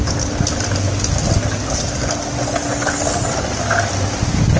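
Small child's bicycle with plastic training wheels rolling along a concrete path: a steady rolling rumble and drone with scattered light clicks and rattles.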